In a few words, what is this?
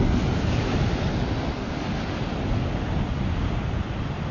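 sea waves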